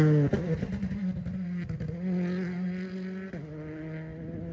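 Rally car passing close at speed, its engine note dropping sharply in pitch as it goes by. It then fades as the car carries on up the stage, with a brief break in the engine note about three and a half seconds in.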